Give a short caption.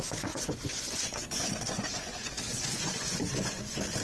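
Hands handling a cardboard presentation box and its paper insert: scattered taps and clicks against the card, scraping as the box is worked open, and stretches of paper rustling as a folded sheet is opened out.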